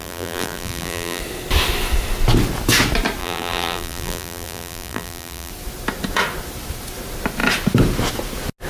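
Scattered faint clicks and light knocks of small metal parts being handled: washers and fasteners picked up and set onto an engine's valve cover.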